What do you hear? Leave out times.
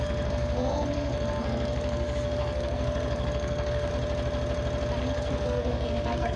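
Electric domestic sewing machine running continuously at steady speed, needle stitching through fabric, with a steady motor whine.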